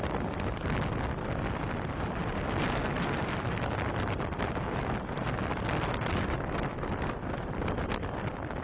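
Loud wind buffeting the microphone of a camera riding on a moving bike, mixed with vehicle noise from the ride and the traffic.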